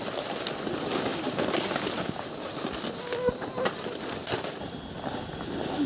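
A steady, high-pitched insect drone, like crickets, over rustling and snapping of footsteps through forest undergrowth. Both cut off suddenly about two-thirds of the way through, leaving a quieter outdoor background.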